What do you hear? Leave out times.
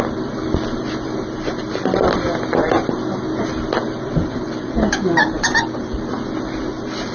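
Husky chewing and tearing at a fabric rope-ball dog toy.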